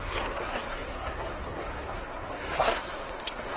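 Water running and lapping steadily, with a few light splashes, the clearest about two and a half seconds in.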